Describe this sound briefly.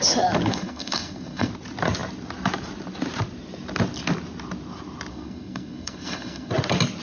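Cardboard packaging and plastic capsule balls being handled while a toy box is opened: irregular clicks, taps and knocks over a low rustle.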